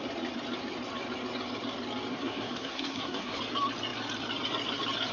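Engine of a lifted pickup truck on oversized tyres running as it rolls slowly past, with people talking in the background.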